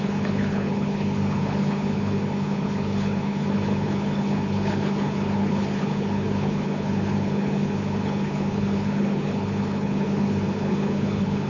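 Steady low background hum with a slow, regular throb, about three pulses every two seconds.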